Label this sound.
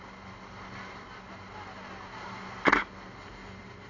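motorboat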